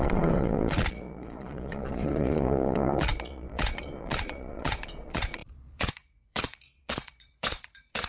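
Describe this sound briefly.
Tokyo Marui Type 89 gas blowback airsoft rifle firing strings of sharp shots, the blowback bolt cycling with each one.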